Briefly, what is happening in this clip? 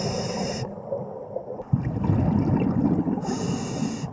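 Scuba divers breathing through regulators underwater: four long gushes of exhaled bubbles, three of them ending in a short high hiss, over steady underwater noise.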